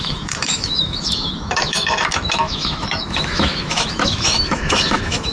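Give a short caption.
Hand socket ratchet clicking as a thread-locked bolt is run into a motorcycle engine guard mount, with small metal taps and clicks of the bolt and tool being handled.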